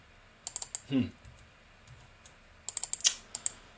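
Computer keyboard keys being tapped: a few clicks a little under a second in, then a quick run of keystrokes about three seconds in.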